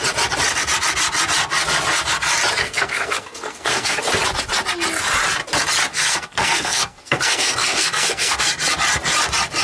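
A spatula scraping and rubbing at baked-on oven grime softened with a baking powder paste, in quick, continuous strokes with a few brief pauses.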